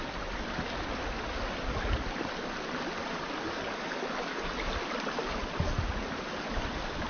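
Water of a small creek running steadily over its bed, with a few brief low bumps about one and a half, five and a half and six and a half seconds in.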